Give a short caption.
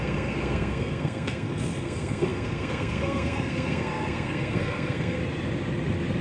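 Steady low rumble of a docking ferry's engines and propellers churning the water alongside the quay.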